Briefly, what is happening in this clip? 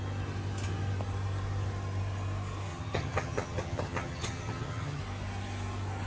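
Steady low machine hum.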